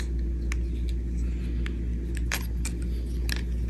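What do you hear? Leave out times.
Small plastic clicks and taps from a Toyota Camry cruise control stalk being handled and fitted back together, scattered and irregular.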